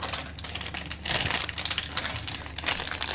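A snack wrapper being handled and crinkled, in irregular crackles that grow louder about halfway through.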